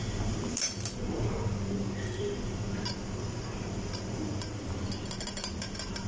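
Sesame oil heating in a kadai, giving faint scattered crackles and pops that grow quicker and closer together near the end as the oil gets hotter.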